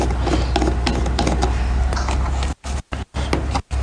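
Small irregular clicks and taps of hands handling wires and a plastic electrical box, over a steady low hum. In the second half the sound cuts out several times for a moment.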